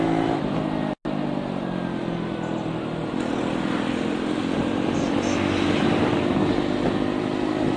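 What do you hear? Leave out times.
Motorcycle engine running steadily as the bike is ridden along a road, its pitch shifting a little with the throttle.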